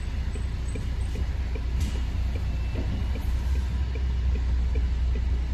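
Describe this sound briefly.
Lorry's diesel engine running with a steady low rumble as the truck reverses slowly.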